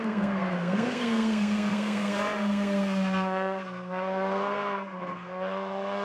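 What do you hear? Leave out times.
Honda Civic hatchback hill-climb race car's four-cylinder engine at high, steady revs as the car approaches and passes at full throttle.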